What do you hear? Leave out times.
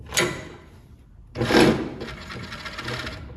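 Kansai Special NR9803GCC industrial cover stitch machine stitching two layers of stretch knit fabric.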